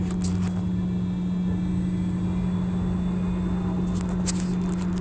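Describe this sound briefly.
Steady hum and rumble inside a streetcar's passenger cabin, with a constant low drone throughout. A few brief clicks and knocks stand out.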